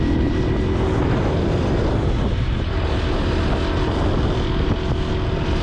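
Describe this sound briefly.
Honda Super Cub C125's single-cylinder four-stroke engine and exhaust while riding, the engine note rising and falling with speed. Wind rumbles on the microphone.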